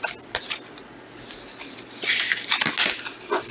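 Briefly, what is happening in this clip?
Trading-card pack wrappers being torn open and cards handled: irregular short rips, rustles and light clicks.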